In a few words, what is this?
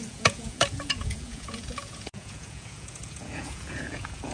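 knocks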